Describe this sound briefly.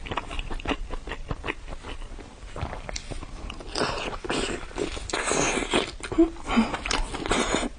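Close-miked chewing and biting of stewed lamb intestine rolls: dense, wet mouth sounds.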